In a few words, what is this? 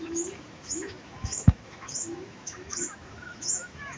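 bird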